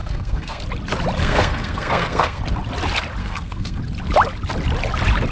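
Water sloshing and splashing against a kayak hull, in irregular small slaps and trickles over a steady low rumble of wind on the microphone.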